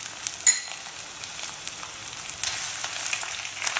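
Mutton, onions and ground spices sizzling in hot oil in a nonstick pot, with a steady hiss and light crackle. There is one sharp tap just under a second in. The frying grows louder and busier about two and a half seconds in, and a silicone spatula stirs the pot near the end.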